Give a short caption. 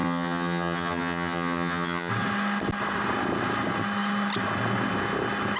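Hand sanding a stainless steel knife blade with sandpaper, played back sped up: fast, scratchy rubbing over a steady hum.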